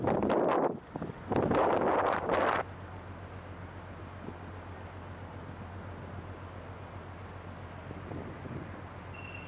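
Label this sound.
wind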